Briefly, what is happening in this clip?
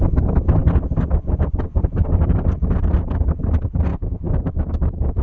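Wind buffeting the microphone from a moving vehicle: a loud, low rumble broken by irregular thumps.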